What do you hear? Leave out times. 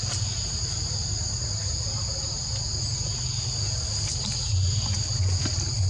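Steady high-pitched drone of insects in the surrounding vegetation, two constant tones that never break. Under it is a low rumble.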